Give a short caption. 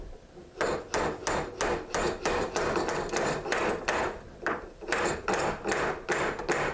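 Claw hammer tapping wooden wedges up into the slot under a stair handrail at the newel post.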